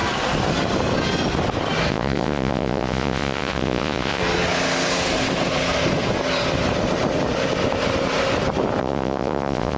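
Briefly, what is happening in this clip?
Wind buffeting the microphone over the steady engine and road noise of a vehicle riding through street traffic.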